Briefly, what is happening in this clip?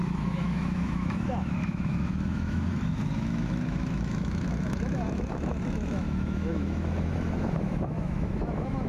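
Motorcycle engine running steadily at speed, with heavy wind rush and indistinct voices mixed in.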